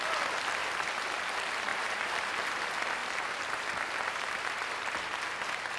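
Audience applauding steadily, a dense, even clapping at the close of the performance.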